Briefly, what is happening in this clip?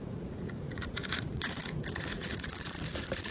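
Knife blades shaving, scoring and scraping into bars of soap: runs of crisp, dry scraping and crumbling with a few sharp clicks, several of them stopping abruptly.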